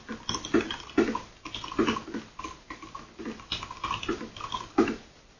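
Typing on a computer keyboard: a faint run of quick, irregular key clicks that stops about four and a half seconds in.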